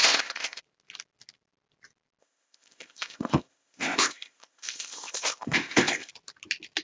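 Foil wrapper of a trading-card pack crinkling and tearing as it is opened, in short irregular bursts with a near-silent pause of about one and a half seconds in between.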